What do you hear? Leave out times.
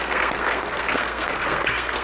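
An audience applauding.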